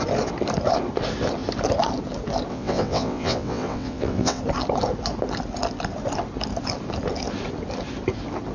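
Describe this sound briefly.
Close-miked eating of crispy fried cheese balls: bites and chewing with many sharp, irregular crunches.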